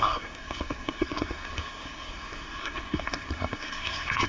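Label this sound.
water splashing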